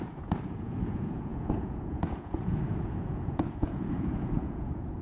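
Aerial fireworks going off: about seven sharp bangs at uneven intervals, over a steady low rumble.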